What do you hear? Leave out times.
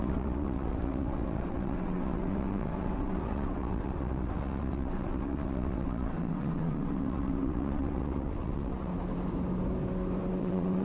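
Jet ski engine running at speed, a steady drone that dips in pitch a few times and climbs back as the throttle is eased and opened again.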